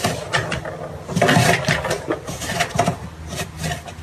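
Irregular rattling and scratching clicks from cats at play with a plastic ball-track toy and a cardboard box.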